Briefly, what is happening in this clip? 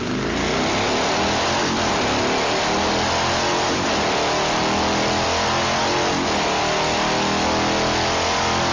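Car engine on a chassis dyno, running at steady low revs.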